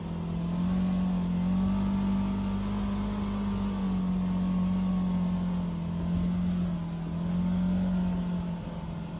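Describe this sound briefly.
Side-by-side UTV's engine droning at a fairly steady pitch while driving on a gravel road, with tyre and road noise.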